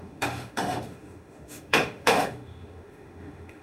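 Metal slotted spoon knocking and scraping against a pan and a plate as boiled dumplings are lifted out of the water: five short clatters in the first two and a half seconds, the loudest two close together about two seconds in.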